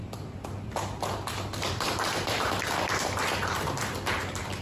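A small audience clapping. It builds about a second in, is fullest in the middle, and tapers off near the end.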